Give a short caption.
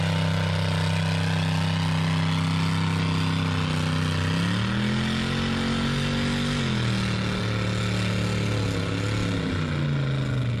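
Big-block Chevy V8 in a modified Massey 55 pulling tractor running hard under load as it drags a weight-transfer sled.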